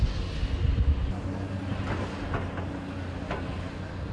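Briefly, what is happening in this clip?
Doosan tracked excavator's diesel engine running steadily at a construction site.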